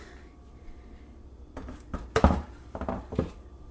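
Plastic baby bath support knocking against a kitchen sink as it is set down in it: a few short knocks about two seconds in, the loudest near the middle, then lighter ones.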